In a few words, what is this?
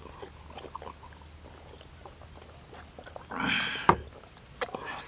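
drinking glass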